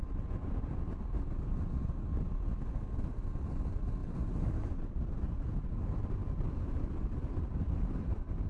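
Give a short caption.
Triumph Tiger 800 ridden at a steady cruise: wind rushing over the bike-mounted microphone together with the engine and road noise, loud and unchanging, with a faint steady whine above it.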